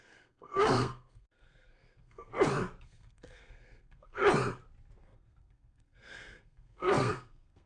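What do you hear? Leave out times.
A person coughing over and over.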